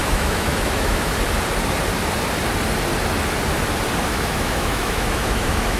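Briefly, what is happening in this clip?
Small tiered rock waterfall spilling over stone ledges into a pond: a steady, even rush of falling water.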